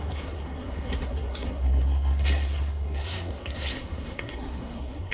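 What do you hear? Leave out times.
Soil and fine roots crackling and crumbling as gloved hands break apart and shake the root ball of a potted weeping fig during repotting.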